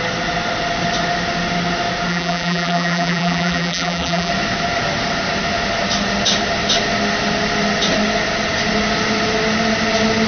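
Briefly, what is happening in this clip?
Electric whine of a DB Class 101 locomotive's Adtranz/ABB MICAS-S GTO traction inverter and motors, heard from the neighbouring coach as the train pulls away and gathers speed.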